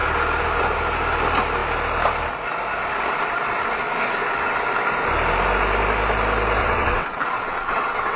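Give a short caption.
Diesel engine of a Mercedes-Benz W123 station wagon idling steadily, running on converted grease fuel, amid a haze of rain noise.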